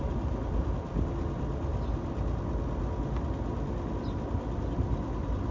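An old car's engine running, with road noise, heard from inside the cabin as it drives along at low speed. The sound is a steady low hum.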